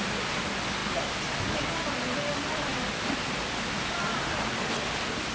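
Steady, even rushing background noise, with faint murmured voices beneath it.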